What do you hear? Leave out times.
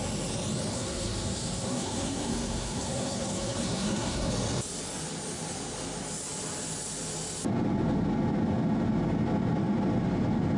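Handheld gas torch flame hissing steadily while heating a small metal block on a brazing hearth.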